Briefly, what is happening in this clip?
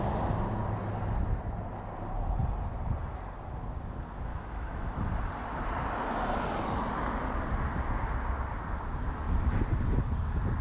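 Street traffic noise: cars passing.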